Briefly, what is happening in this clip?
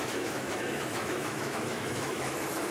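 Mine train ride's ore cars running steadily along the track.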